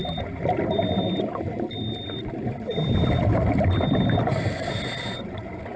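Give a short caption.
Scuba regulator exhalations heard underwater.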